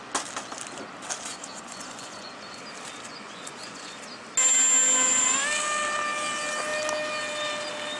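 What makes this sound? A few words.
model aeroplane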